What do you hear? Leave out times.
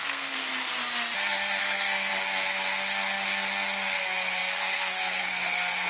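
Handheld electric rotary tool with a small abrasive bit running against the metal vase, a steady high whine.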